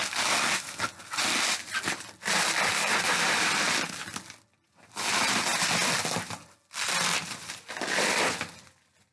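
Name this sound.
bubble wrap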